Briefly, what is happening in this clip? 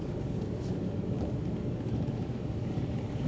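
Steady road and engine rumble inside a moving vehicle's cabin.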